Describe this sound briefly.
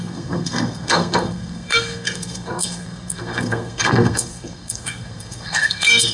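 Scattered light clicks and metallic clinks as a small hooked fish is handled and worked off the hook by hand, with wrist bangles clinking; the sharpest clink.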